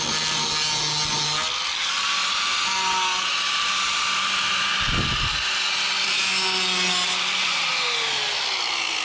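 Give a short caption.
Angle grinder grinding down the rough, rusted steel edge of a pickup's rocker panel, running steadily with its pitch wavering.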